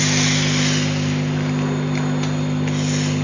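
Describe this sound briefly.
Steady low hum with a faint hiss over it.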